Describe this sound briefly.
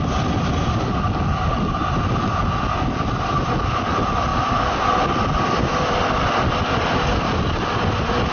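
Zürich tram running along street track, heard through an open window of the car: a steady rumble of the wheels on the rails with a steady high whine held over it.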